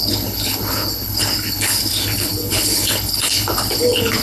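People slurping and chewing instant ramen noodles, with scattered short slurps and fork clicks against plates, the loudest slurp near the end. A steady high-pitched hum runs underneath.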